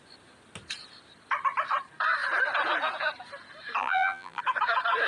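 A man imitating fighting roosters with his voice: a run of choppy clucks and squawks that starts about one and a half seconds in and goes on to the end.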